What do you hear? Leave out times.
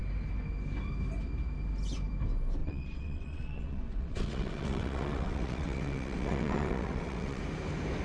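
Metro train (81-760/761 'Oka') braking to a stop in a station: a steady electric whine over a low rumble, with a few short rising tones as it comes to rest.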